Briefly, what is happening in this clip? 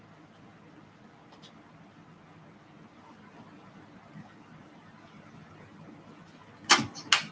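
Low steady hum with a few faint clicks.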